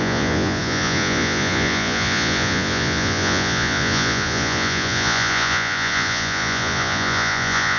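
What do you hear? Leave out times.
Jet engines of the Boeing 747 Shuttle Carrier Aircraft running as it rolls along the runway.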